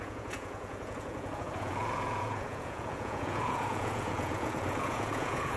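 Motorcycle engine running under way, with road and wind noise over it. It cuts in suddenly a moment after the start and grows slowly louder.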